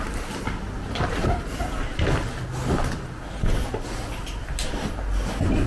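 Footsteps scuffing and crunching over rubble and debris, with scattered knocks; the loudest is a sharp knock about two seconds in.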